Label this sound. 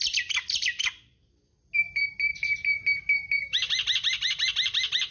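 starling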